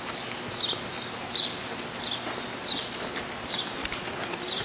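Horses moving on indoor arena footing, with a short high squeak repeating regularly about every three-quarters of a second.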